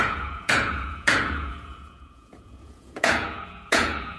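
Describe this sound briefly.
Sledgehammer striking a steel pry bar driven under wooden stair boards on a steel frame, prying the planks loose. Sharp metal-on-metal clanks, each with a short ring: three spaced strikes.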